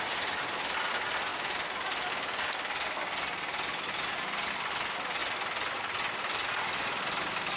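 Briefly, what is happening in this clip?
Diesel engine of an Escorts Hydra 12 hydraulic crane running steadily under load while it holds the slung road roller.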